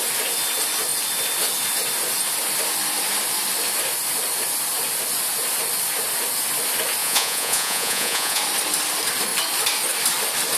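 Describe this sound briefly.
LTPT-40A effervescent tablet tube filling machine running: a steady hiss with continual light clinking and clicking throughout.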